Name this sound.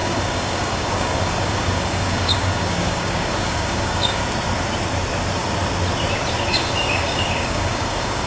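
songbird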